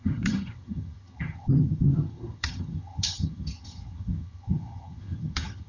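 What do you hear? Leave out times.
Irregular handling noises as cable ends are worked with hand pliers: low knocks and bumps.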